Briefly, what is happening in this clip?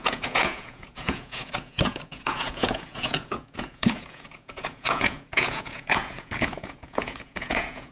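Cardboard trading-card booster box being opened by hand: its lid flaps are pulled open and a card is slid out. It makes irregular scraping, rustling and clicking of card and paper, with a few brief pauses.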